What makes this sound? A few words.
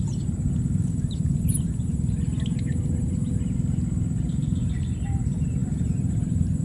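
animal calls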